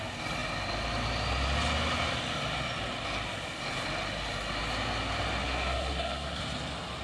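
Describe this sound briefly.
Renault Kerax 320 dCi truck's diesel engine running as the truck drives off.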